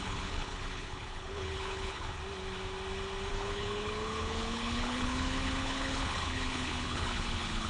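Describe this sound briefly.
Suzuki GSX-R1000 inline-four engine pulling through corners, its pitch rising and falling with the throttle.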